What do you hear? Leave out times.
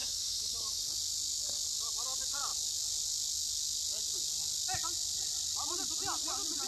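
A steady, high-pitched drone of insects, with distant shouts from players and a few sharp knocks.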